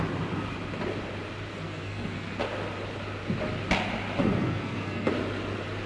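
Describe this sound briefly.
Badminton rackets hitting a shuttlecock in a rally.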